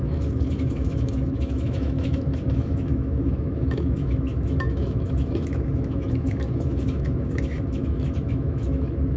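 Cooked crab in adobo sauce handled and pulled apart by hand: many small shell cracks, clicks and wet squishes, with light clinks against the bowl. A steady low hum lies underneath.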